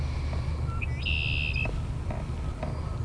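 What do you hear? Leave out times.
Steady low rumble of wind and distant traffic.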